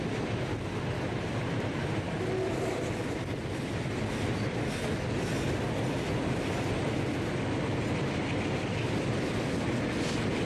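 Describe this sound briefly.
Loaded lumber flatcars of a freight train rolling past, wheels clicking over rail joints.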